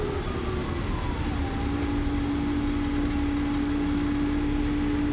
Sound effects > Vehicles
2003 New Flyer D40LF Transit Bus #1 (MiWay 0317)
I recorded the engine and transmission sounds when riding the Mississauga Transit/MiWay buses. This is a recording of a 2003 New Flyer D40LF transit bus, equipped with a Cummins ISL I6 diesel engine and Voith D864.3E 4-speed automatic transmission. This bus was retired from service in 2023.
bus, d40lf, d40lfr, driving, engine, miway, public, transit, transmission, voith